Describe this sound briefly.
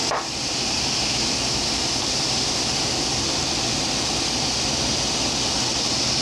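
A fizzing reaction of baking powder with poured liquid.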